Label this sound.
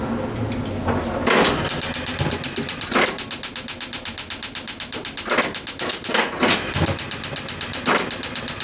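gas stove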